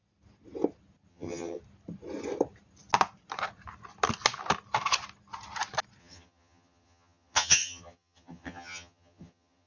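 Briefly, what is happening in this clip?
Paper being handled on a kraft paper journal page: stickers and cut-outs are pressed and rubbed down, with irregular rustling, scratching and small taps.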